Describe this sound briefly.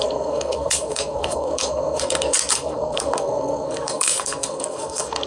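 Hands handling a small gimbal camera, its accessories and packaging.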